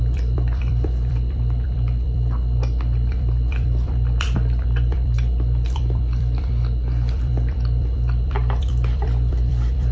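Close-miked chewing of raw salmon sashimi dipped in masago, with soft, wet mouth clicks scattered throughout over a steady low hum.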